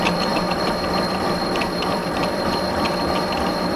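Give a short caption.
Victor lathe running with a steady gear-drive hum and rapid light ticking as a radius tool cuts the Eutalloy-welded shoulder of a shaft.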